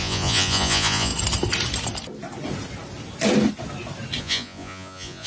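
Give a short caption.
A duck and a cat eating dry kibble from a ceramic dish.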